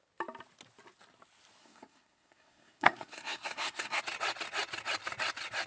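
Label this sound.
hand saw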